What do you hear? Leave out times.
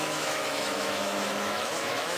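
Engines of several two-stroke racing scooters running hard at high revs. Their pitches overlap and rise and fall in steps with throttle and gear changes.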